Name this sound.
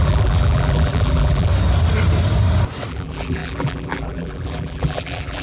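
ambient noise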